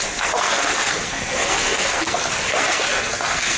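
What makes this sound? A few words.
rushing water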